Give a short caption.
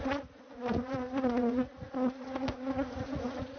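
Defensive honeybees buzzing in a loud, continuous swarm around an open hive, with single bees zipping past close by in rising and falling whines. Scattered short clicks and knocks sound throughout.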